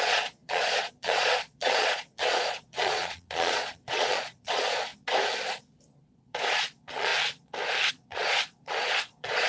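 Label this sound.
hair brush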